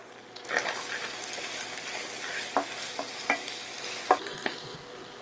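Ground beef, onions and green peppers sizzling in a hot enamelled pan while ketchup is stirred into them with a wooden spoon. The spoon knocks and scrapes against the pan several times over a steady sizzle.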